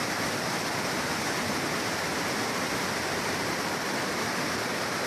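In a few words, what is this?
waterfall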